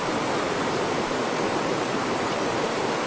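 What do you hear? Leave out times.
River water rushing over rocks, loud and steady close to the microphone.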